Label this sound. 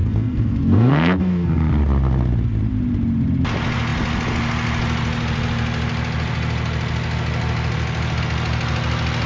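car engine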